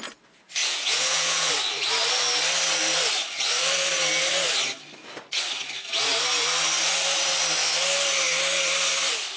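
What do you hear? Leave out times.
Small metal parts of a rusty bicycle caliper brake clicking and clinking as they are handled and taken apart.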